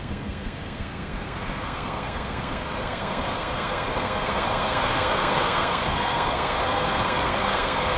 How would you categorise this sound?
Sound effects > Other mechanisms, engines, machines